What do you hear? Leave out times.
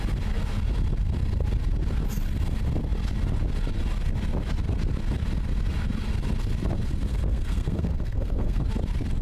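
Loaded coal hopper cars of a freight train rolling past close by: a steady, loud rumble and clatter of steel wheels on the rails, with wind on the microphone.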